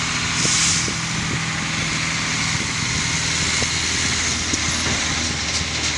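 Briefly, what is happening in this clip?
Truck engine running steadily as the truck drives.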